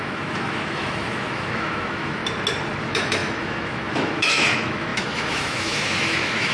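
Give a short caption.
A metal spoon or spatula stirring in a cooking pan, knocking and scraping against it in a few sharp clinks.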